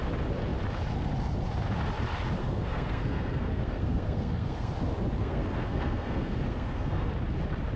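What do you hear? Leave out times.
Wind buffeting the microphone while skiing downhill at about 50 km/h, a steady low rumble, with the hiss of skis on groomed snow swelling now and then on the turns.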